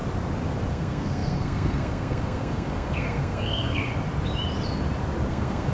First day of the year. Too hot. Looking for some shadow to record.